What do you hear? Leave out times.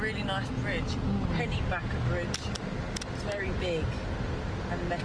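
Steady low road and engine rumble inside a moving car's cabin.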